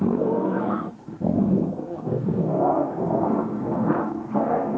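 Lions fighting, roaring over and over with brief breaks.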